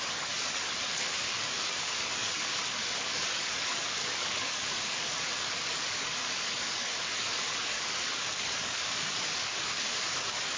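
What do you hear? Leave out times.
Steady hiss of a small stream running.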